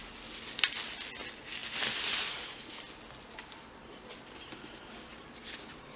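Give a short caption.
Bubble wrap rustling and crinkling as a wrapped book is handled and lifted away.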